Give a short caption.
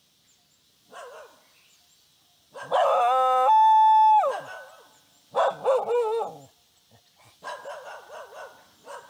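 Dogs howling in long, wavering calls, repeated in about six spells with short pauses between.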